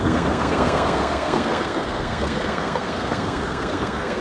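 Sea water washing steadily at the shoreline, a continuous rushing wash with no distinct breaks.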